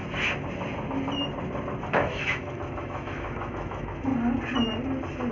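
Passenger lift in motion, heard from inside the cabin: a steady mechanical hum, with a single sharp click about one and a half seconds in.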